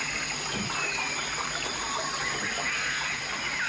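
Water lapping and trickling around a Bornean elephant wading at a river bank, over a steady high drone of rainforest insects.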